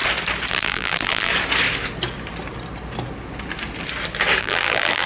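Kitchen paper from a Reynolds Kitchens box being pulled off the roll, crinkling with quick crackling clicks, then a longer, louder rasping rush near the end as the sheet is torn across the box's serrated cutting edge.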